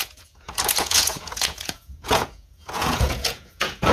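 Foil booster-pack wrappers and clear plastic packaging crinkling as the packs are handled and shuffled, in irregular rustles with a short pause around the middle.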